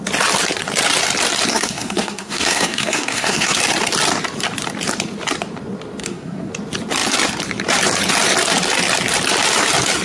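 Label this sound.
plastic packaging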